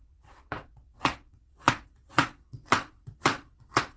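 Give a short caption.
Kitchen knife cutting a peeled raw potato into small cubes on a plastic cutting board.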